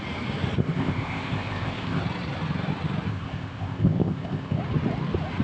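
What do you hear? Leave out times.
Road and engine noise of riding a two-wheeler in flowing city traffic, with wind rumbling on the microphone.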